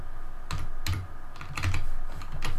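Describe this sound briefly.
Typing on a computer keyboard: an irregular run of keystroke clicks, each with a dull thud.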